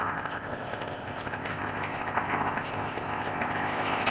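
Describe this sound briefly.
Piston engines of two vintage biplanes flying past together: a Blackburn B-2 with its four-cylinder de Havilland Gipsy Major I, and a de Havilland DH60X Moth.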